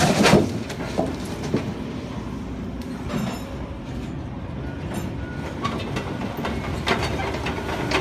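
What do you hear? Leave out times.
Freight train of CSX tie cars loaded with railroad ties rolling along the track: a steady low rumble of wheels on rail, broken by many clanks and knocks from the cars, with brief wheel squeals.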